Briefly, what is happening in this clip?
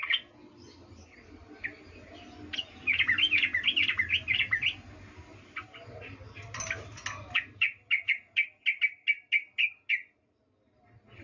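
Yellow-vented bulbul (trucukan) female in breeding condition giving bursts of rapid chattering notes.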